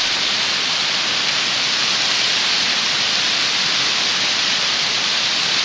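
Steady rushing hiss of a small woodland creek swollen by days of rain.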